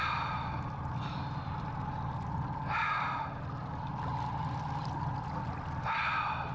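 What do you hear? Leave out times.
A man breathing hard.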